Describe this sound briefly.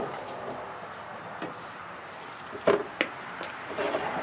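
Handling noise.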